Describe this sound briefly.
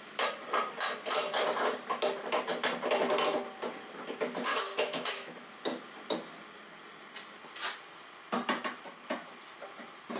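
Steel parts being handled and fitted on a steel frame.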